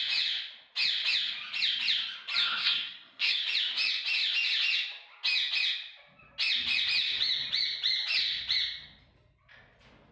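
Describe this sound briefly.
Green parakeets screeching loudly.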